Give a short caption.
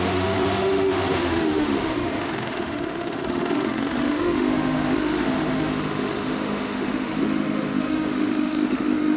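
1966 Johnson JH21-E 3 hp two-stroke outboard running in a water test tank, freshly tuned with new coils, points, condensers and spark plugs.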